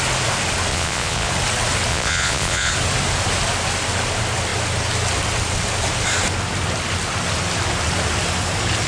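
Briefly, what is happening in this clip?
Steady outdoor rushing noise with a low rumble.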